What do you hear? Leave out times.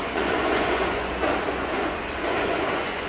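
Class 197 diesel multiple unit running over station pointwork, with its engine rumbling low.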